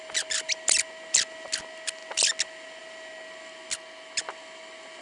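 Light clicks and taps of hands handling soldering tools at a workbench, thickest in the first two and a half seconds, then only a few. A faint steady whine runs underneath.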